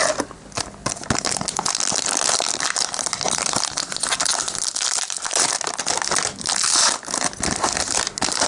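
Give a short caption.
Crinkly foil wrapper of a trading card booster pack being crumpled and torn open by hand.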